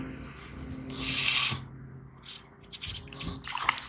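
Water splashing as a hooked snook thrashes at the surface, the splashing strongest in the last second, over a steady low hum.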